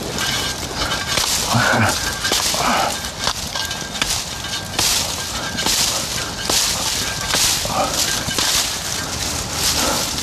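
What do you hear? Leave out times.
Hand tools, a spade and a short-handled hoe, chopping into dry reeds and brush while a fishing spot is cleared.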